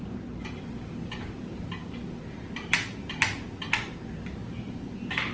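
Sharp clicks of a flat iron being clamped on hair and handled: three in quick succession about half a second apart midway, and one more near the end, over a steady low hum.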